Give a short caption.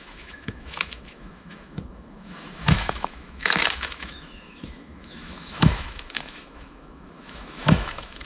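Wood being chopped.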